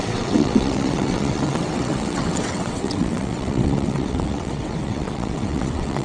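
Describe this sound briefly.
Steady rain and water noise on a flooded street.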